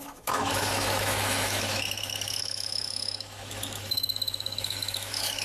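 An electric woodworking machine running and cutting into a laminated maple pen blank. It starts suddenly about half a second in, with a steady motor hum and a high whine from the cut that comes and goes.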